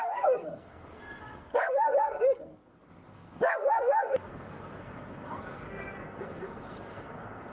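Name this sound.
dog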